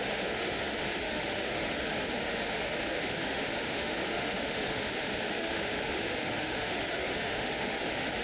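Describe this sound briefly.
Steady sleep noise: an even, unchanging hiss that never varies in level and has no droplets, clicks or rhythm in it.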